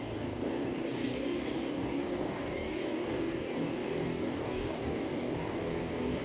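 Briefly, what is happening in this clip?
Arctic Cat 400 ATV engine running while riding over a rough dirt trail, its note rising and falling with the throttle.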